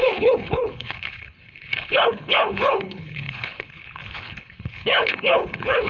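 A dog barking in three runs of several quick barks, with short pauses between them: a dog on guard, barking an alert.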